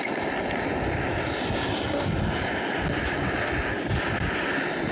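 Canister gas camp stove burner running with a steady rushing roar under a kettle, with gusty wind rumbling on the microphone.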